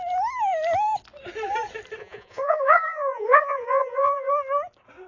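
Cocker spaniel howling in its 'I love you' reply to its owner: a short wavering call, a softer rough sound, then a longer wavering howl lasting over two seconds.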